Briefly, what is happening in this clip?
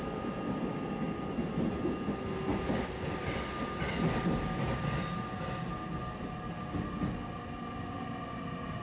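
Interior running sound of an 813 series electric multiple unit slowing down: rumble and motor whine that slide downward in pitch and fade.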